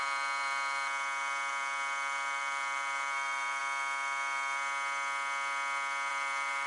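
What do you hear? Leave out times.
Abrasive blast cabinet in use.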